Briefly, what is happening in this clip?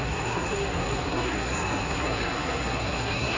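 Class 66 diesel locomotive's two-stroke V12 engine running steadily as it hauls a freight train slowly round a curve, with a steady high-pitched wheel squeal from the wagons on the bend. Faint bird chirps now and then.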